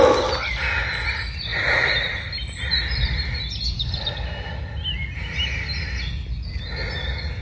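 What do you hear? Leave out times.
Outdoor ambience: birds chirping over a steady low rumble.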